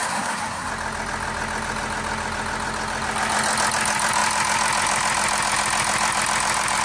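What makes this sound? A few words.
car engine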